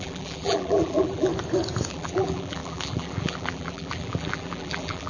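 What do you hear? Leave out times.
A dog growling in short, repeated bursts, interrupted by a few sharp clicks, while it stands over its raw beef brisket bone with teeth bared, guarding its food.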